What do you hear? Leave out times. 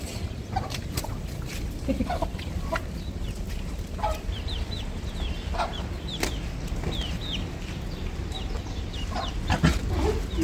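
Chickens clucking, many short calls scattered through, over a steady background noise.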